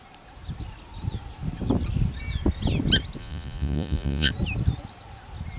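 Birds calling at a feeding spot: songbirds chirp lightly in the background, and two short shrill calls ring out about two and a half and four seconds in. Through the middle runs a louder low rumble.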